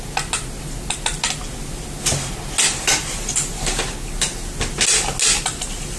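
Irregular light clicks and taps from fingers handling the rigging of a wooden model sailing ship, the loudest two close together a little past four and a half seconds in.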